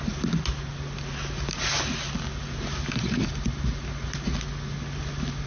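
A 3.5 mm drill bit twisted by hand into a Partner chainsaw's plastic fuel cap: faint scraping with scattered sharp clicks, the loudest about half a second and half a second in, and a short rasp about two seconds in.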